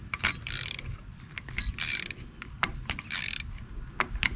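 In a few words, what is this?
ratchet wrench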